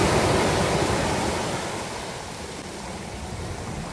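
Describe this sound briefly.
Sea waves surging in and breaking against a rocky shore.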